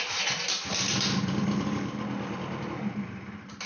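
Small two-stroke engine of a 2004 Can-Am DS 90 ATV being started on its battery, catching about a second in, then running and revved up to about clutch-engagement speed before stopping abruptly near the end.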